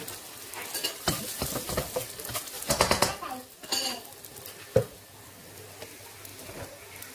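Plastic spatula scraping and turning fried rice in a nonstick wok, with a light sizzle from the pan. The scrapes and knocks are busiest around three seconds in, a single sharp knock follows about two seconds later, then only a soft sizzle remains.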